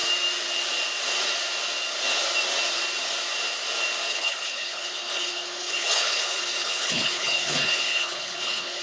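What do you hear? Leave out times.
Electric hand mixer running steadily with a high whine, its beaters whipping double cream in a glass bowl toward soft peaks.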